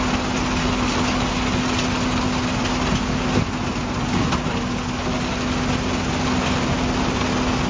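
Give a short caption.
RUBBLE MASTER RM 100GO! mobile impact crusher running under load as it crushes asphalt, with its screen and an excavator feeding it working alongside. The engine and crushing noise make a dense, continuous din over a steady hum.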